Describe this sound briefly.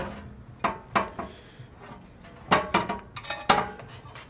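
Irregular sharp metallic clanks and knocks, about a dozen, each with a short ring: metal train-horn parts and tools knocking together as the horn is being mounted.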